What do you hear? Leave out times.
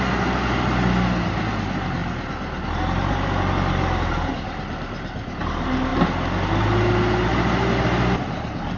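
Kubota M6040SU tractor's four-cylinder diesel engine working under load while driving a rear rotary tiller through flooded paddy mud. Its pitch shifts down and up several times as the load changes.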